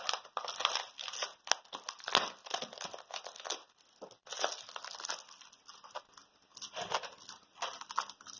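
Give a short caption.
Irregular rustling and crinkling as a cardboard box of chaat masala is handled over a ceramic bowl, with a few sharp taps or clinks.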